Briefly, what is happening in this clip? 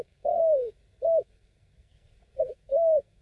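Spotted dove cooing: five phrases of four or five arching coos each.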